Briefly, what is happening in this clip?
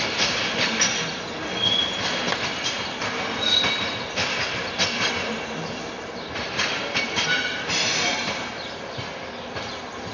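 Empty passenger coaches rolling slowly over yard points and curved track, the wheels giving short high-pitched squeals while they click and clunk across rail joints and switches.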